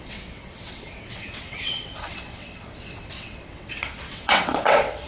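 Soft tearing of bread into a steel mixer jar, then a few sharp metallic knocks about two-thirds of the way in as the jar is handled and its lid is fitted on.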